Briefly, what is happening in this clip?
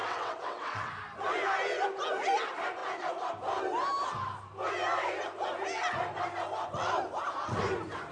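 Kapa haka group performing a whakaeke: many voices chanting and shouting haka calls in unison, punctuated by frequent sharp strikes of stamping and body slapping.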